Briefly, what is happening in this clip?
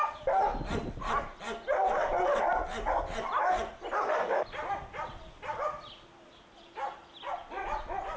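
Dogs barking over and over in short, quick barks.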